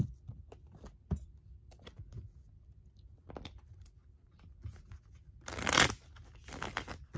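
Tarot cards being handled over a newspaper-covered table: soft taps and slides as cards are drawn from the deck and laid down. There is one loud papery rustle of the cards about six seconds in, and a shorter one a second later.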